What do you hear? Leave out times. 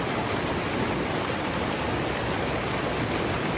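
A rocky creek rushing and splashing over boulders in a steady, even wash of water noise.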